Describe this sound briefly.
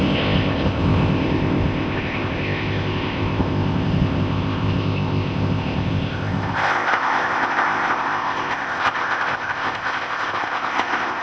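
Twin Mercury 225 HP OptiMax two-stroke outboards running steadily at planing speed, with wind and water rushing past the hull.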